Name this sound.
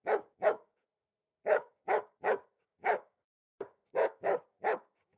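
dog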